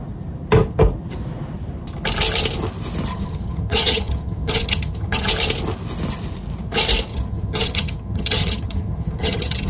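Two light knocks as a plastic blender jug is set down. Soaked raw brown rice is then poured from a metal mesh strainer into the jug, the grains rattling and scraping in a series of bursts. A low steady hum comes in near the end.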